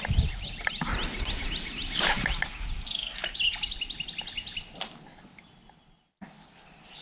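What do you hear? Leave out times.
Songbirds singing repeated chirping phrases.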